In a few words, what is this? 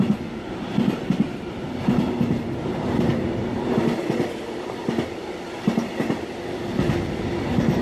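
freight train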